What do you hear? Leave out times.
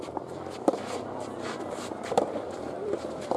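Soft tennis rackets striking the soft rubber ball in a rally, a series of sharp pops, with voices calling out in the background.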